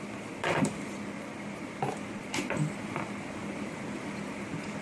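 Light knocks and clicks of plastic model airliner parts being handled and set down: one louder knock about half a second in, then a few scattered taps, over a faint steady hum.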